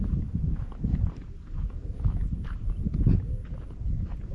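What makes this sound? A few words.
footsteps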